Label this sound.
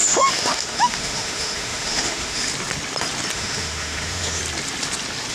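puppy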